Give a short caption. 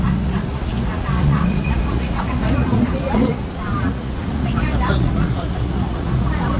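Indistinct voices of people talking nearby over a steady low rumble.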